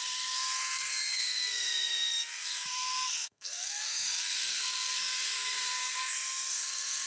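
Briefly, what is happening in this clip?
Compact trim router running with a steady high whine as its bit cuts along the edges of oak and pine boards.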